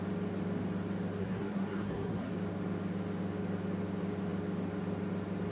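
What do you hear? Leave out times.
A steady low hum made of a few even tones, unchanging throughout, over a faint hiss.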